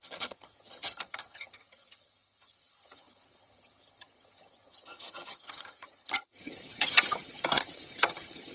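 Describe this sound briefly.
Hand work on bamboo.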